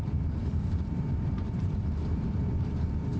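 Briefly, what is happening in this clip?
Cabin noise of an Airbus A350-900 taxiing, heard from inside the cabin: a steady low rumble from its Rolls-Royce Trent XWB engines at taxi power, with a thin steady whine above it.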